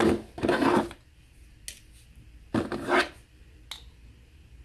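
Plastic skincare tubes and jars being picked up and knocked together while rummaging through a drawer of products and sample packets: two short bursts of clattering and rustling, about half a second in and about two and a half seconds in, with a few light clicks between.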